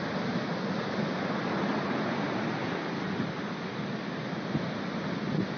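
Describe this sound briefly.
Strong wind buffeting the microphone over the steady wash of surf on a beach.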